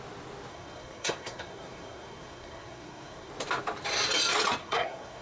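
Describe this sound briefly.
Metal tools clinking and clattering as they are rummaged through.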